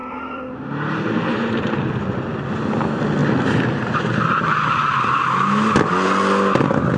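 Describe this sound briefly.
Rally cars driven hard through track corners one after another. The engines rev high and drop back with gear changes, with tyres skidding as the cars slide.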